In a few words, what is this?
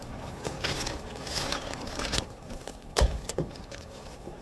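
handling noise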